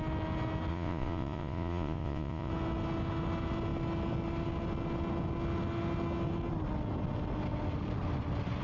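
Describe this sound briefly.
Motorcycle engine heard from on board at highway speed, pulling hard with its note climbing steadily over rushing wind.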